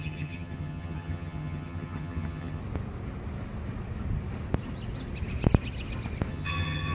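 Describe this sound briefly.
Steady low outdoor rumble.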